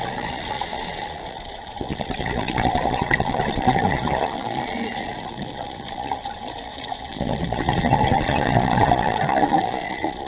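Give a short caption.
Scuba diver breathing through a regulator underwater.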